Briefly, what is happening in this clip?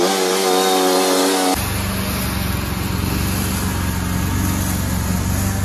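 Honda 690 V-twin engine in an Argo Conquest eight-wheeled ATV running as the machine is driven across grass, its note rising and falling with the throttle.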